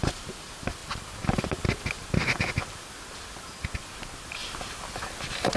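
Scattered light clicks and knocks of a handheld Sony action camera being moved and handled, irregularly spaced over faint background hiss.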